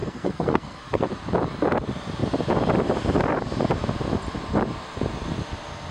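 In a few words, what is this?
voice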